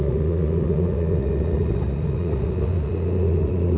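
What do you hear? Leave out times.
Honda Gold Wing motorcycle at a steady cruise, its flat-six engine running under wind and road noise, the pitch drifting slightly with speed through the bends.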